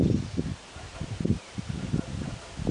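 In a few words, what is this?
wind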